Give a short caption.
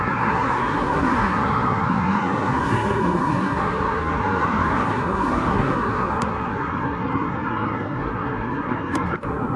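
Steady road traffic noise.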